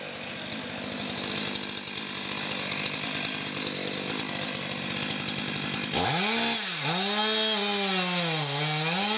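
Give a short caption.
Stihl MS 500i fuel-injected two-stroke chainsaw cutting through a log at full throttle, its pitch dipping again and again as the chain bites.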